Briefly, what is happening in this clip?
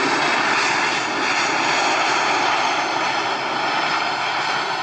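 Airbus A321-211 airliner's jet engines during its landing roll-out.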